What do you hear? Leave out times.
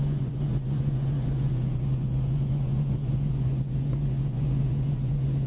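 Helicopter in flight heard from inside the cabin: a steady, loud drone with a strong low hum.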